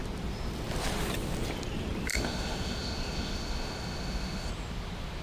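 A cast with a spinning rod and reel: a light click at the start, a soft swish of the cast about a second in, then one sharp snap of the reel's bail closing just past two seconds, the loudest sound. A steady outdoor background noise runs underneath.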